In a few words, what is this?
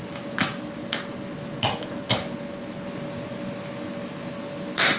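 wooden puzzle pieces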